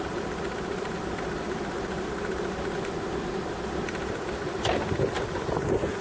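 A steady low mechanical hum, with one sharp knock about five seconds in and a few fainter knocks after it.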